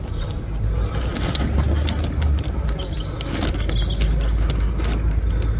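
Small pebbles clicking and crunching under the tyres of an Absima Sherpa RC crawler as it creeps slowly over a bed of river stones, over a steady low rumble.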